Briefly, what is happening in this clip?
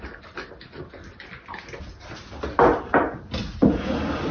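Dog eating from a plastic bowl: faint, irregular chewing and licking clicks.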